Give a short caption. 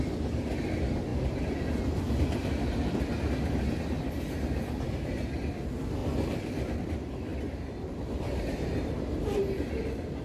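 Freight train passing at close range.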